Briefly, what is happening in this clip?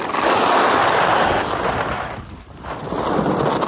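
Skis scraping over groomed snow through a run of turns, the noise swelling and fading with each turn, with wind buffeting the microphone.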